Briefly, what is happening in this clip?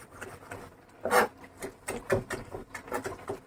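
Kitchen knife chopping a small red chili on a plastic cutting board: irregular light knocks of the blade on the board.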